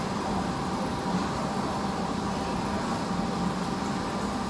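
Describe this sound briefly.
Steady background hum of a large open eating hall: a continuous low din with a few faint held tones. A few light clicks come through now and then.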